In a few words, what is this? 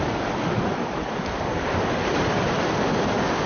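waves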